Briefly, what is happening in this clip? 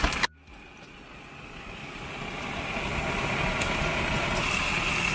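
Whole trout and lemons sizzling on an outdoor grill, a steady hiss with faint crackles.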